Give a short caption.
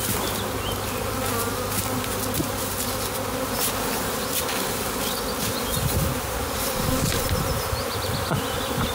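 A swarm of honeybees clustered on the ground, many wings together making a steady low hum.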